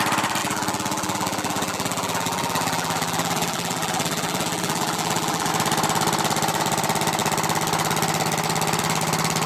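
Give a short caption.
Small vertical-shaft lawn-mower engine running steadily on propane, driving a car alternator through a chain as a homemade generator.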